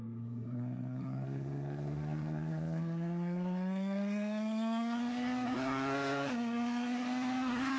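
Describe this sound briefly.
BMW G80 M3's twin-turbo inline-six exhaust under hard acceleration.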